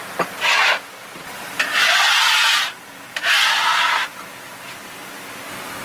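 Knife scraping across a plastic cutting board: three rasping strokes, each opening with a sharp click, the middle one the longest.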